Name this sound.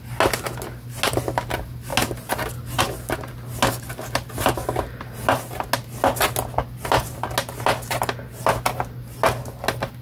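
paper scoring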